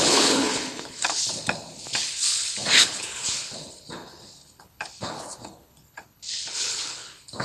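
Scattered light clicks and knocks of a bevel gear in an MTZ tractor transmission being rocked and handled by hand on its shaft, checking its bearings for play. The loudest knock comes about two and a half seconds in.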